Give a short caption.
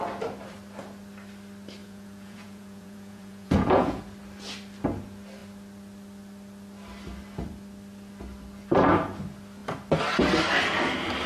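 Walnut boards knocking against each other and the timber rack as one is pulled out and handled: a few sharp wooden knocks spread out.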